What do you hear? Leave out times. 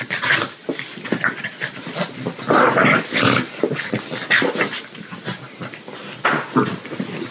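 Two pet dogs play-fighting, one on its back.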